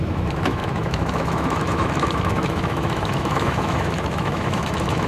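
Sailing yacht's inboard engine running, a steady low rumble as the boat motors slowly in to anchor; it cuts off suddenly near the end.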